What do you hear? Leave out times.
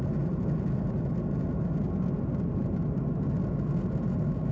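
Steady low drone of a jet airliner cabin at cruise: engine and airflow noise heard from inside the cabin.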